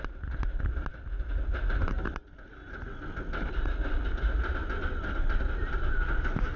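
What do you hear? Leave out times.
Chain lift of a Bolliger & Mabillard hyper coaster hauling the train up the lift hill: a steady whir over a low rumble.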